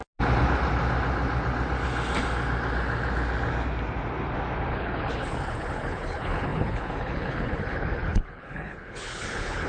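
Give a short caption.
Kirovets K-700 tractor diesel engines running under load while towing through mud.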